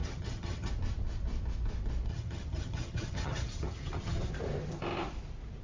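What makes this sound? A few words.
paintbrush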